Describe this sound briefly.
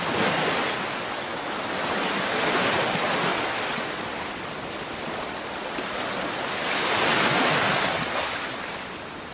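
Ocean surf.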